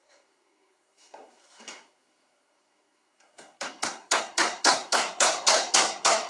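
Claw hammer driving a fastener into the wooden framing at an electrical box: about a dozen quick, sharp blows, roughly four a second, getting louder. Two softer knocks come first.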